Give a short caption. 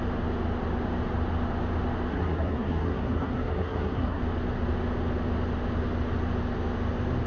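Mitsubishi Fuso Aerostar city bus's four-cylinder diesel idling steadily while the bus stands still, heard from a front seat inside the cabin as an even low hum.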